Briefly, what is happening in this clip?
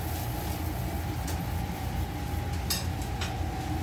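Steady low rumble and a constant mid-pitched hum from running kitchen equipment.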